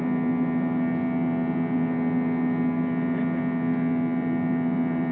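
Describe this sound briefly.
Steady drone of an Airbus A321's jet engines and airflow, heard from inside the passenger cabin during the climb after takeoff: an even, unchanging hum.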